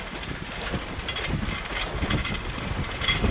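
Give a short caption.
2WD Ford Ranger pickup driving slowly over a rough, rocky dirt trail: a low rumble with constant irregular clunks and rattles from the body and suspension, and a couple of brief squeaks.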